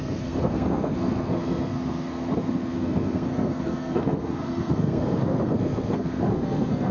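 Rice combine harvester's engine running steadily as its unloading auger empties grain into a truck, with wind noise on the microphone.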